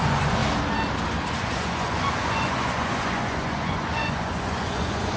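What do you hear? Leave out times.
Road traffic at an intersection: cars and a heavy truck driving past, a steady wash of engine and tyre noise.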